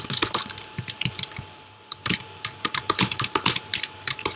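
Typing on a computer keyboard: quick runs of keystroke clicks, with a short pause about two seconds in.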